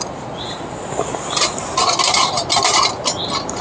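Thin metal panels of a flat-pack twig stove clicking and clinking as they are handled and slotted together: a scatter of light metallic ticks starting about a second in, busiest near the middle.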